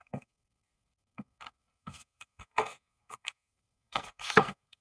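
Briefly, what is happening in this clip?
Plastic action-figure packaging being handled.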